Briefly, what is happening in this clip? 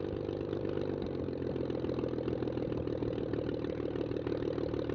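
Zlin Z-326 Trener Master's Walter Minor six-cylinder inline engine and propeller running at low power while the aircraft taxis on grass.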